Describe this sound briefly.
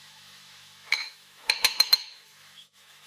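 Wire whisk beating melted butter and milk with a little sponge batter in a glass bowl.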